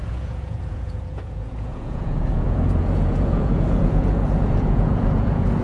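Fishing boat's motor running with water rushing past the hull, a steady low noise that grows louder about two seconds in.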